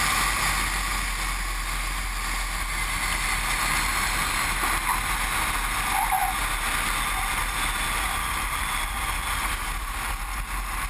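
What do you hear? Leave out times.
Great Lakes 2T-1A-2 biplane's Lycoming four-cylinder engine and propeller running in a steady rumble, with air rushing past the aircraft-mounted microphone. The rush of air grows weaker as the biplane rolls along the runway and slows.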